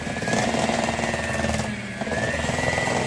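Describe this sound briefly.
Electric hand mixer running steadily, its beaters working through thick tea cake batter in a metal bowl, with a whining motor tone that wavers slightly and dips briefly a couple of times.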